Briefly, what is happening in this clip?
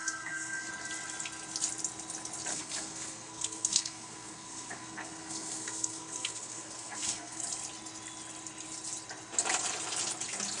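Water running steadily from a tap or sprayer, over a steady low hum, with scattered clicks and knocks throughout.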